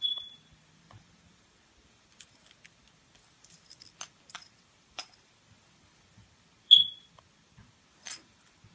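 Smartphone giving short, high pings as a cat's paw taps its touchscreen: three pings, the loudest about three-quarters of the way through, with light clicks and taps in between.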